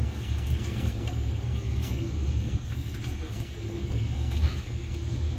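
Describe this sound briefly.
Steady low rumble inside a moving cable car cabin as it runs along its ropes, rising and falling a little in loudness without a break.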